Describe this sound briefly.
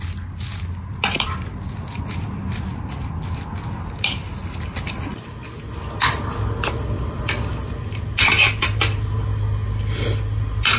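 Kitchen clatter.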